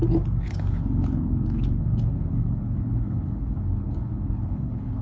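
Tarot cards being handled, with a few soft clicks and rustles, over a steady low hum.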